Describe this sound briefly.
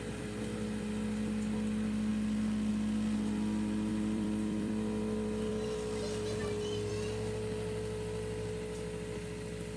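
Variable-speed blender running at about setting 7, blending a fruit smoothie: a steady motor whir whose pitch shifts slightly a couple of times.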